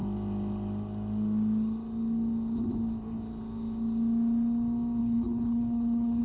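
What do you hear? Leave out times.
Ferrari SF90's twin-turbo V8 through a Novitec sport exhaust, heard from inside the cabin while cruising at speed.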